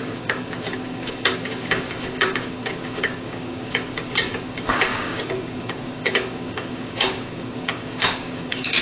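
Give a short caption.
Small metal parts clicking and tapping irregularly as a carburetor and its mounting hardware are worked onto a small Tecumseh 10 HP engine by hand.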